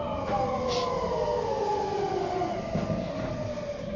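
Electric train braking to a stop: the motor whine slides steadily down in pitch over a low running rumble, easing off near the end as the train comes to rest.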